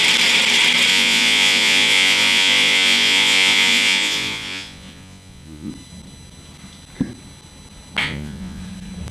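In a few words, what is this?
blender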